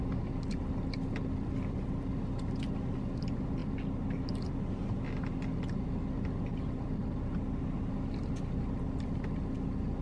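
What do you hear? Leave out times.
Steady low hum of a car idling, heard from inside its cabin, with a faint held tone over it. Faint chewing and small scattered clicks of someone eating cake.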